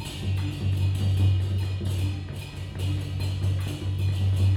大仁街, Tamsui District, New Taipei City - temple fair
Traditional temple festivals, Firecrackers sound, temple fair